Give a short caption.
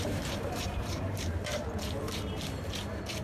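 Irregular clicks, knocks and plastic rustling as cut fish pieces are handled and packed into a plastic bag, with voices in the background.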